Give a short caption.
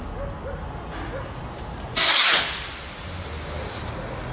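Aerial firework shell.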